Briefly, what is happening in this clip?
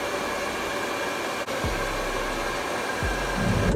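Handheld hair dryer blowing steadily, an even rush of air with a steady motor hum in it.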